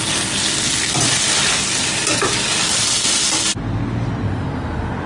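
Coiled sausage sizzling in a stainless frying pan beside scrambling eggs, with sharp clinks of tongs and a fork against the pans. It cuts off suddenly a little over three and a half seconds in to a quieter low hum.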